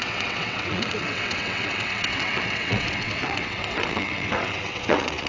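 Stick (shielded metal arc) welding on steel rebar: the electrode arc crackling and hissing steadily as a lap splice is welded.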